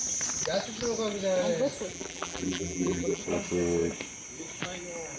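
A steady, high-pitched insect buzz runs under indistinct voices talking, with a few light clicks.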